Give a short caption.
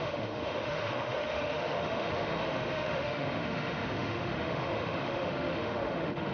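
Airbus A330's twin turbofan engines on the takeoff roll.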